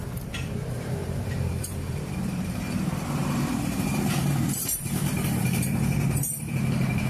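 A small engine running steadily at idle, a continuous low drone, with a few light clicks.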